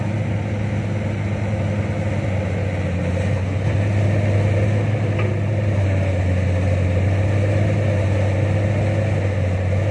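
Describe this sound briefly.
Diesel engines of a hydraulic excavator and an idling dump truck running steadily with a low drone while the excavator loads soil into the truck.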